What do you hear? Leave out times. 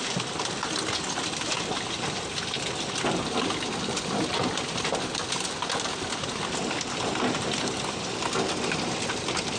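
Hail and heavy rain falling on a car and the ground: a steady hiss of rain with many sharp ticks and clacks of hailstones striking, some bouncing off the car's roof and moonroof.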